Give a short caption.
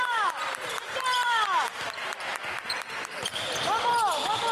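Basketball shoes squeaking on a hardwood court again and again throughout.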